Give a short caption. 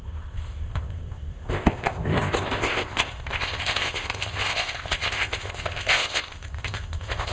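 Clear plastic HeroClix figure packs being handled, crinkling and clicking.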